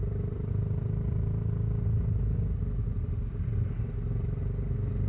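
Kymco Xciting 400i maxi-scooter's engine running while riding, heard from the rider's seat as a steady low hum with a faint steady whine above it.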